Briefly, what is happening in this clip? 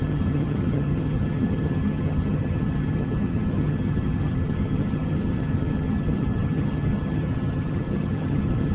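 Helicopter in flight: steady engine and rotor noise, a low rumble with a thin, constant high whine above it.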